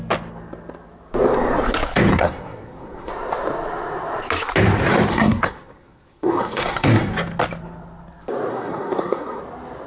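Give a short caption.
Skateboard wheels rolling on concrete.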